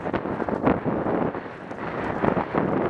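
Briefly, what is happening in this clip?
Wind buffeting the microphone of a helmet-mounted camera on a moving horse, with the horse's hoofbeats on grass underneath, loud throughout with irregular gusts and knocks.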